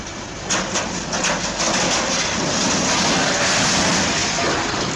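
A tall steel grain conveyor toppling and crashing down at a grain elevator. It makes a loud, distorted rumbling rush with crackles through the first couple of seconds.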